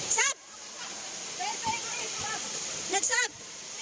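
Basketball shoes squeaking on a hard outdoor court, two short squeaks, one near the start and one near the end, over a steady rushing hiss and faint voices of players and onlookers.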